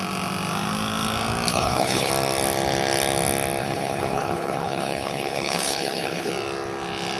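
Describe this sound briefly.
ASP400 model aircraft engine, converted from glow fuel to petrol, running in flight.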